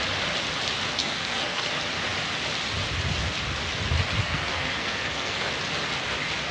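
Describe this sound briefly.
Heavy rain falling on paving and garden plants.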